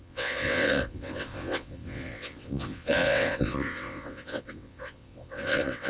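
Close mouth sounds of sipping an iced drink through a straw from a plastic cup, with chewing, in short irregular bursts; the loudest comes about three seconds in.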